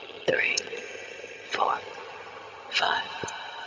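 A person whispering counted numbers, three short words about a second and a quarter apart.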